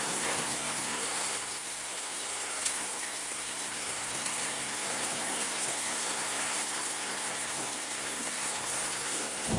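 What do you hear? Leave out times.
Heavy rain falling steadily through a thunderstorm.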